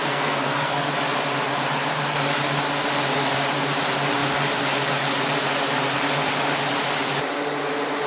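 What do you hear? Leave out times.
E-2D Hawkeye's two turboprop engines running with their propellers turning: a loud, steady drone with a constant high whine over it.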